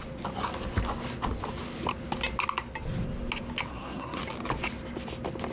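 Small screwdriver clicking and scraping against the plastic snap-in water valve of a Dometic RV toilet while prying at its retaining tab: a run of small irregular clicks and taps over a faint steady hum.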